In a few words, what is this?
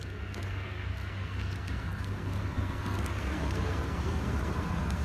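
handling noise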